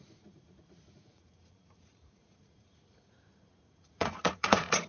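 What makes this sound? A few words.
hand tools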